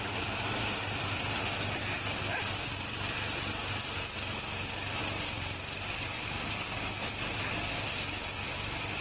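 Engine-driven rice thresher running steadily, its small engine humming evenly while bundles of rice stalks are held into the spinning threshing drum.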